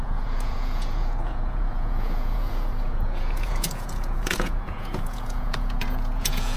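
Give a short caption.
A vehicle engine idling steadily, with scattered clicks and handling noises.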